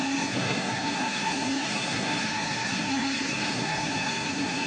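Toilet-roll paper log saw machine running: a steady machine hum with a high whine over it and a lower tone that cuts in and out in a regular cycle. A brief low knock comes just over half a second in.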